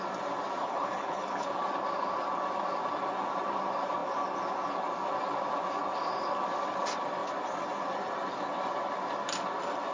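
Steady machine-like hum, with two sharp clicks about two and a half seconds apart in the second half.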